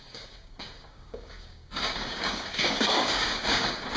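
A few faint knocks, then from about halfway in, brown paper shopping bags rustling and crinkling loudly as they are rummaged through and lifted.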